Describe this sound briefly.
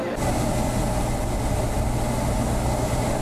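Steady road noise inside a moving van.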